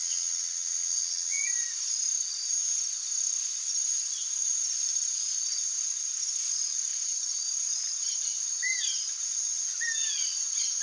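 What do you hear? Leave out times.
Steady high-pitched insect chorus, with small birds calling over it.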